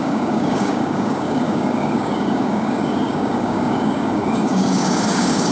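Steady rumble of a train at a station, with a high hiss coming in about four and a half seconds in.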